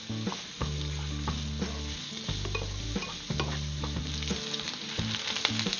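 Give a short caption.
Bacon, mushrooms and onion sizzling as they are stir-fried in a frying pan with a wooden spatula, later with spinach and cherry tomatoes, with an occasional click of the spatula.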